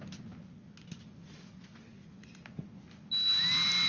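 Cordless drill-driver starting up about three-quarters of the way in and running at a steady speed as it drives a screw into a thermostat wall plate. Before that there are only a couple of faint clicks.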